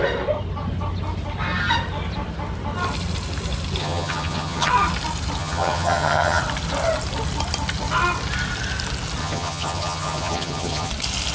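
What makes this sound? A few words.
frying oil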